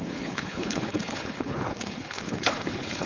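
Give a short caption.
Bicycle rolling over a grass and dirt path: an uneven rumble from the tyres and the bike shaking, with a few sharp clicks and knocks over bumps.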